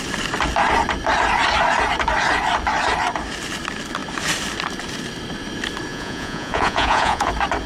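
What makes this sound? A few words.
spoon stirring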